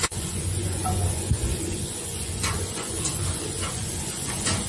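Chopped onion going into hot oil in a nonstick frying pan: one soft thud about one and a half seconds in, then a faint, steady sizzle with a few small ticks and pops.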